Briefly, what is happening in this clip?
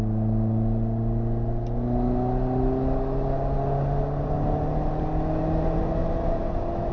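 Mercedes SLK R170 with an aftermarket exhaust, heard from inside the cabin, accelerating hard.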